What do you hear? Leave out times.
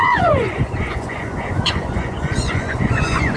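Black-headed gulls calling around a feeding flock.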